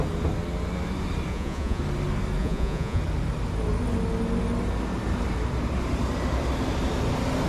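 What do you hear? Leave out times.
Road traffic and wind noise heard from a moving bicycle.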